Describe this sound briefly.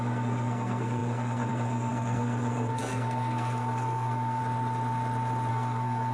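Drill press motor running with a steady hum and whine while a bit drills into a steel bar.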